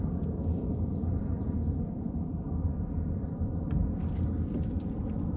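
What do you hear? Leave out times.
Steady low rumble of outdoor noise on the water from a kayak, with a faint high hiss.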